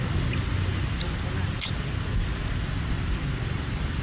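Steady low outdoor rumble, with a few faint ticks and one sharp click a little under two seconds in.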